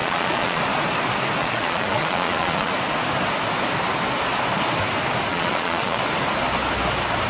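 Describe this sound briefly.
Steady, even rushing of a shallow river running over a stony bed.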